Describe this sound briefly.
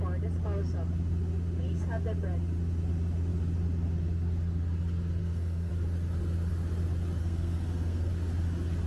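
Steady low drone of a turboprop airliner's engines and propellers heard inside the passenger cabin in cruise.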